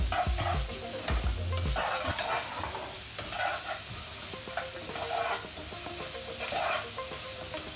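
Julienned carrot and courgette sizzling in sesame oil in a very hot wok, turned over and over with tongs, with a scraping stroke about once a second.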